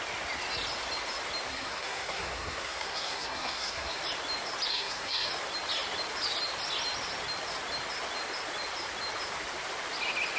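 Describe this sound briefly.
Outdoor ambience: small birds chirping in short, repeated bursts of high notes over a steady background hiss.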